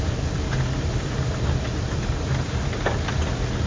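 Vehicle engine and tyre noise while driving over freshly laid, still-sticky asphalt: a steady low drone.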